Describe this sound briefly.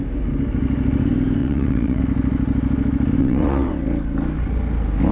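Motorcycle engines running as a group of sport bikes rides together, with several rising revs as they accelerate.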